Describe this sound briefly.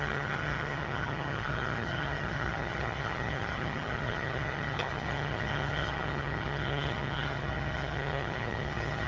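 Airliner jet engines: a steady high whine over a low rumble.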